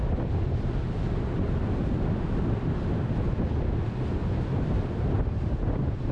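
Steady wind buffeting the microphone on a boat under way, over the rush of water.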